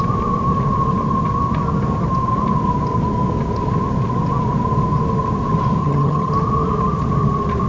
lemmer, vuurtorenweg: marina - the city, the country & me: marina
wind blows through sailboat masts and riggings
the city, the country & me: june 21, 2011